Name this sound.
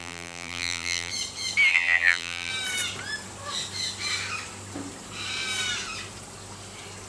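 cockatoo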